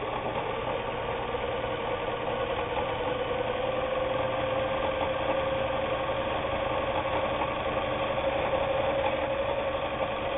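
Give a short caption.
Kenmore 158.19802 sewing machine running steadily while it sews a cam-driven decorative stitch pattern.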